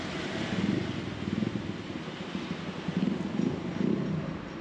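Street traffic: motor vehicles running past, a continuous rumbling noise that swells and eases.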